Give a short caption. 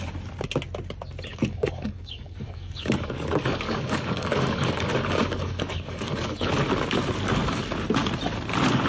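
Plastic ball-pit balls clicking and knocking against each other as two puppies wrestle among them.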